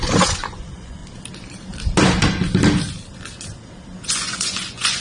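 Chopped cabbage being put into a pot of chicken broth: a few sharp clinks and knocks against the pot, then a stretch of rustling, squishing noise near the end.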